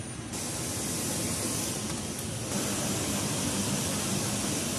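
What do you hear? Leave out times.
Steady roar and hiss of jet aircraft machinery on an airport apron, with a low hum underneath.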